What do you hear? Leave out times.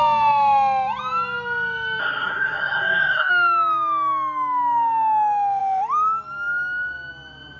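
Fire engine siren sweeping over and over, each cycle a quick rise and a slow fall.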